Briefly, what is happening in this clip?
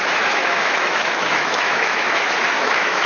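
Large audience clapping in a steady, sustained round of applause.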